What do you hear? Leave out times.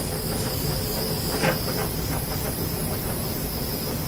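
Small handheld butane torch hissing steadily as it is passed over wet acrylic pour paint to bring up cells.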